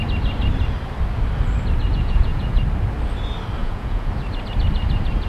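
A small songbird singing a short trill, a quick string of high notes about a second long, repeated three times about every two seconds, over a steady low rumble.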